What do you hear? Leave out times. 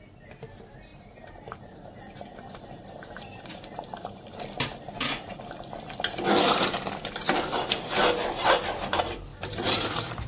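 A spoon stirring curry in a pressure cooker pot, with clinks and scrapes against the metal and the wet gravy sloshing.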